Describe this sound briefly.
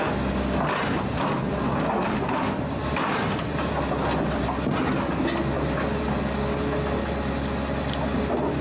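Crawler excavator's steel tracks clanking and knocking as it climbs the ramp and travels along a lowboy trailer deck, over the steady hum of its engine.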